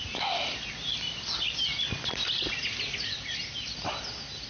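Birds singing with quick, chirping phrases throughout, broken by a few sharp clicks, the loudest a little over two seconds in.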